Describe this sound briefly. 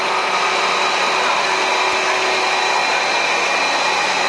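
Puffed corn snack extrusion line running: electric motors and fans give a loud, steady whir with a couple of high, steady whines.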